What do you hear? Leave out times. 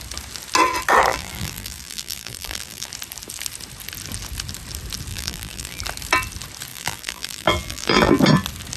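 Salmon fillets sizzling on baking paper in a cast-iron pan over a wood fire.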